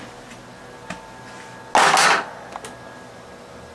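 A single loud, sharp thud about halfway through that dies away within half a second, with a few faint clicks before it.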